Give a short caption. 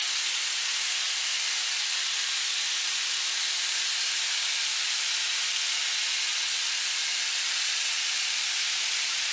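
Home-built pulse motor running steadily off a car battery with inverters under full load: an even, unbroken rushing hiss with a faint low hum underneath, holding speed without slowing.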